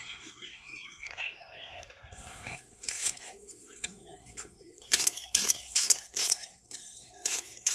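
Red onion being sliced by hand against the fixed blade of a boti, a floor-mounted curved cutting blade: a run of crisp cutting strokes, about three a second, starting about halfway through.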